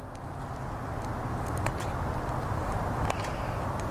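Low engine rumble of a road vehicle, growing steadily louder, with a few faint clicks over it.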